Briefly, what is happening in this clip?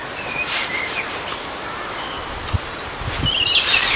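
Birds chirping outdoors.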